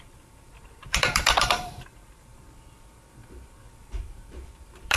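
Emulated IBM Model M buckling-spring key clicks from the bucklespring program: a quick run of key presses and releases about a second in, then a single click near the end.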